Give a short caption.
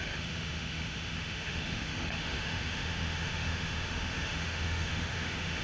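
Piper PA-28 Warrior's four-cylinder Lycoming engine and propeller droning steadily, heard inside the cabin together with the rush of airflow.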